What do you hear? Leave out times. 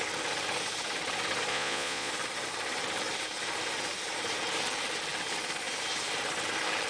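Sikorsky S-61 helicopter running on the ground with its main rotor turning: a steady, loud noise from its twin turboshaft engines and rotor.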